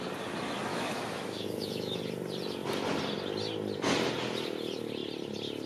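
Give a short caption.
Outdoor background of small birds chirping over a steady engine hum.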